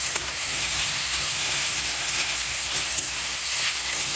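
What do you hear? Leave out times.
Spice paste (masala) sizzling in hot mustard oil in a metal kadai, with a metal spatula stirring and scraping it steadily. The masala is being fried down until the oil separates from it.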